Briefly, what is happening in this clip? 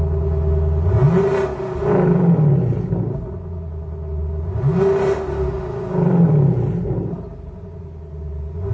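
Lexus LC500's 5.0-litre V8 through an ARMYTRIX decat valvetronic exhaust, idling steadily.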